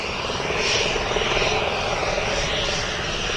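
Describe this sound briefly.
Jet noise from the nEUROn unmanned combat aircraft's single Adour turbofan.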